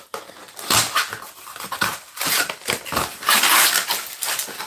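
A baseball card blaster box being torn open by hand: irregular crinkling and ripping of its wrapping and cardboard, with a sharp snap about a second in.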